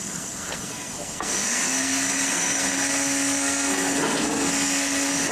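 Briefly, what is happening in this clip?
A knife chopping cooked steak on a wooden cutting board with a few sharp taps.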